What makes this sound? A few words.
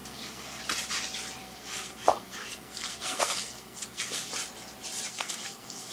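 paintbrush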